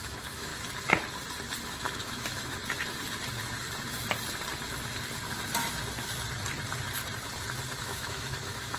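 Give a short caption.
Raw chicken pieces being laid into a pressure cooker over frying spice paste: scattered soft knocks and sharp clicks, with a faint hiss from the pan, over a steady low rumble.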